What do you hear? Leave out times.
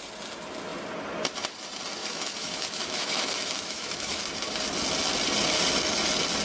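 Wire-feed welder arc crackling steadily as weld beads are run on a metal bracket.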